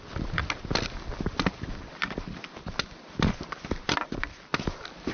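A hiker's footsteps on a trail: sharp, unevenly spaced steps at about two a second.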